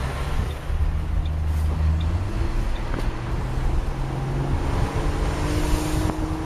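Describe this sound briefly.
Ford Mustang convertible's 4.0-litre V6 engine pulling the car along with the top down, wind rushing over the open cabin.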